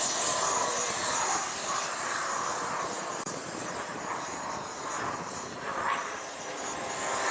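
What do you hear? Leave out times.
Blue Angels F/A-18 Hornet jets flying over in formation, their twin turbofan engines producing a loud roar.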